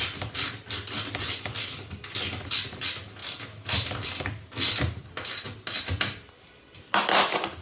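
Rubber door seal of a Miele front-loading washing machine being worked by hand back into place around the drum opening: a quick run of short clicks and scrapes, about two to four a second, that thins out, then one short, louder noise just after seven seconds.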